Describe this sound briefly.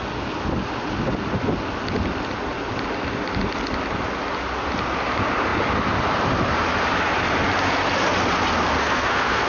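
Wind buffeting the microphone and a low road rumble from a moving bicycle, with a large vehicle overtaking close by.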